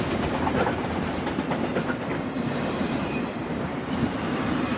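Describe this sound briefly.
Long freight train's cars rolling steadily past on the rails, a continuous rumble of wheels on track as tank cars, flatcars and autorack cars go by.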